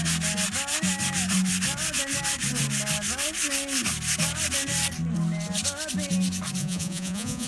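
Sandpaper rubbed by hand in quick, even back-and-forth strokes over the wooden arm of a chair, sanding down dried wood-filler patches.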